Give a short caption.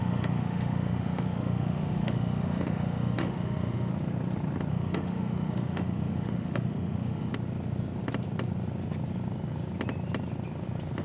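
Boat engine running steadily with a low drone that slowly fades away, as a passing boat moves off.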